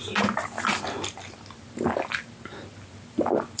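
A few faint gulps and swallows as a person drinks water from a large plastic water bottle, spaced irregularly about a second apart.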